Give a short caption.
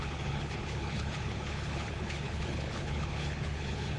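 Vehicle engine running steadily while driving, a low, even hum with a steady rushing noise over it.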